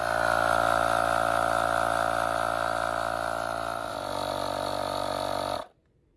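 AstroAI cordless tire inflator's compressor running steadily as it pumps a trailer tire from about 38 toward 50 PSI on its 20 V battery, which is down to one bar. The sound cuts off suddenly about five and a half seconds in.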